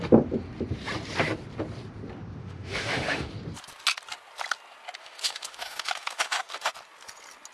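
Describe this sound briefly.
Ratchet strap being released and its webbing dragged free: rustling and handling scrapes.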